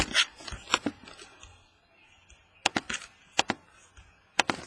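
Laptop keyboard keys being pressed: a handful of sharp clicks in small, irregular groups of one or two, with pauses between.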